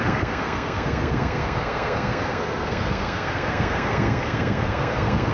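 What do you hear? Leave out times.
Jet engine noise from a Boeing C-135FR tanker's four turbofans.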